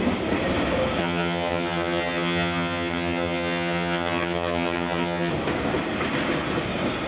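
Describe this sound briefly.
KiwiRail DL class diesel-electric locomotive hauling a freight train of flat wagons past at close range. Its low engine rumble builds first.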